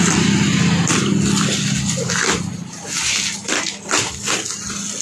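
Plastic bubble wrap and packing tape crinkling and crackling as they are picked at and pulled by hand, with a scatter of sharp crackles in the second half. A steady low hum runs underneath in the first half.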